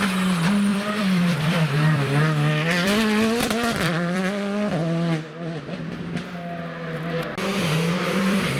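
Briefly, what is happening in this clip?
Rally car engines revving hard. The pitch climbs and falls again and again through gear changes and lifts of the throttle.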